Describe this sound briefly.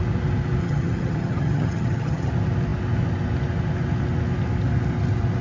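Steady mechanical hum with a faint steady tone, like a kitchen fan running. Over it come a handful of short clinks of a metal ladle against a steel pot and a bowl as noodle soup is served out.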